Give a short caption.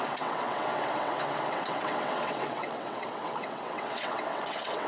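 Semi-truck cab noise while driving: a steady rumble of engine and road, with scattered sharp clicks and rattles.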